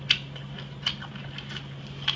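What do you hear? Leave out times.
A person chewing a bite of sushi roll with a crunchy topping close to the microphone.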